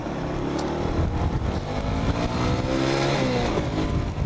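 125 cc motorcycle engine accelerating while riding, its pitch rising for about two seconds, then falling away a little after three seconds in.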